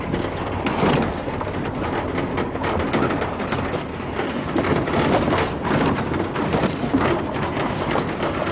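A vehicle driving over a rough dirt track: steady rumble of road and engine with frequent rattles and knocks from the bumpy ground.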